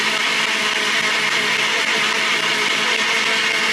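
Kenwood countertop blender running at a steady speed, mixing cinnamon into a smooth liquid smoothie of milk, yogurt and berries.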